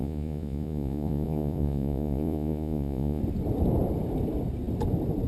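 Wind buffeting the microphone as a steady low rumble, with water lapping against the boat's hull; a single faint tick about five seconds in.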